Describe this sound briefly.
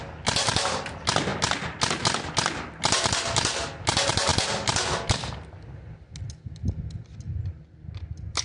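Byrna Mission 4 CO2-powered .68-calibre launcher firing rapid semi-automatic shots.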